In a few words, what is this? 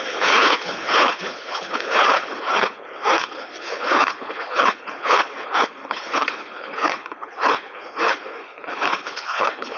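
ice crunching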